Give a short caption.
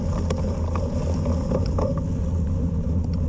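Steady wind buffeting on the microphone and the rumble of a cyclocross bike's tyres on dirt and tarmac while racing, with scattered knocks from bumps in the path.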